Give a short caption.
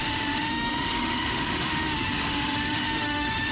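Brushless motors and propellers of a GEPRC CineLog35 cinewhoop FPV drone in flight, heard through its onboard GoPro: a steady high whine with a rushing wash of air beneath.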